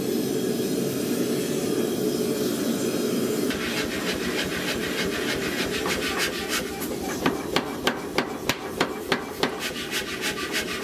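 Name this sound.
power hammer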